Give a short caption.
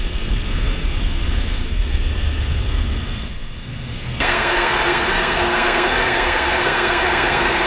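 Air rushing through the open bomb bay of a Tu-22M3 bomber in flight: a deep, steady rumble with hiss.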